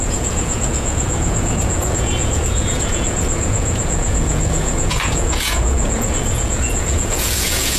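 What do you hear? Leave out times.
A tomato being cut by hand with a knife over a steel bowl.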